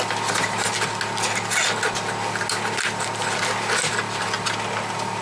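Scattered light clicks and taps of plastic and metal laptop parts as a Toshiba Satellite L505D's LCD panel is handled and set back into its screen lid, the sharpest two about two and a half and three and a half seconds in.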